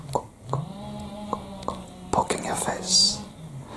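A few soft, sharp clicks spread through the first half, and a short whispered hiss about three seconds in, over a low steady hum.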